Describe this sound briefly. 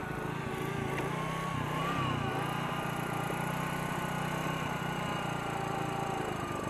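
Alpha moped's single-cylinder engine warming up from cold on the choke.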